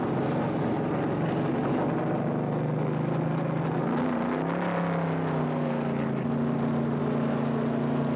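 NASCAR stock car engines running in a steady drone. The pitch bends and shifts about halfway through.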